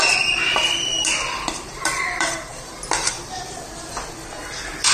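A metal spoon clinking against a steel pan and plate, about seven sharp, irregular taps as cardamom powder is scooped and knocked into the pan, followed by a short scrape near the end. A high steady whine sounds behind the first taps and fades out about a second in.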